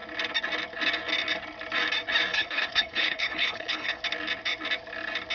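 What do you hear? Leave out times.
Propeller engine of a Humbert Tetras ultralight running at taxi power, heard close up with a constant rattle as the aircraft rolls over grass.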